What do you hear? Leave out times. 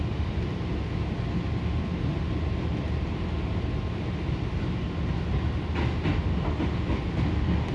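JR 205-0 series electric multiple unit heard from inside the passenger car while running at speed.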